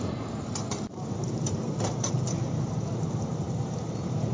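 A steel spatula clicking and scraping on a flat griddle, a string of sharp clicks in the first couple of seconds, over a steady background din and hiss.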